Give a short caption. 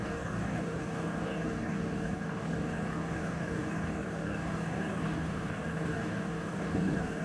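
Excavator's diesel engine running steadily.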